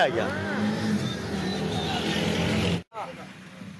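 A motor vehicle's engine running close by, a steady hum that cuts off abruptly about three seconds in.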